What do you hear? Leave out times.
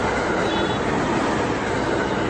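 A 12-car JR West 225 series electric train passing through the station at speed without stopping.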